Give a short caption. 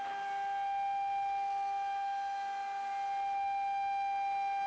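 CNC router spindle running with a steady high-pitched whine and a hiss of cutting as its small bit carves grooves into a wood panel.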